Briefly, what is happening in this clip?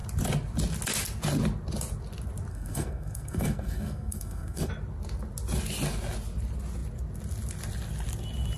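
Purple slime mixed with glitter and sand being kneaded and stretched by hand.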